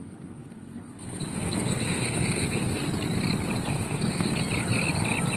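A steady low rumble swells up about half a second in and holds. Behind it runs a high, steady insect trill and a short chirp repeating several times.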